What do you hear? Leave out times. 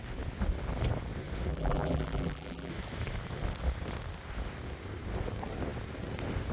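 Hurricane wind gusting hard against the phone's microphone, with rain falling.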